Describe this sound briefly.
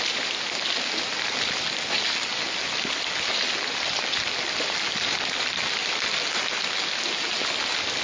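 Steady light rain falling, an even hiss with many small drop ticks scattered through it.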